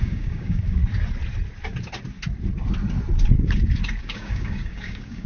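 Wind buffeting the microphone, a loud uneven low rumble. Light scattered clicks and taps come mostly in the middle stretch as hooks are worked into a baitfish on a plastic cutting board.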